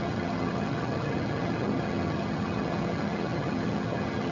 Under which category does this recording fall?
Sound effects > Objects / House appliances